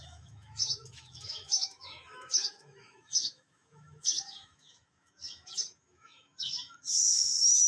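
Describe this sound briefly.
Domestic pigeons in a loft flapping their wings in a few loud bursts.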